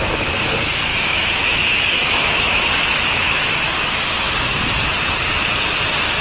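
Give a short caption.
Water jet from an 8 gpm pressure washer's spray wand hissing steadily as it is sprayed onto vinyl house siding.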